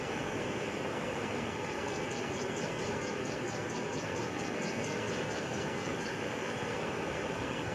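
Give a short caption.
Water running over a low river causeway, a steady rushing.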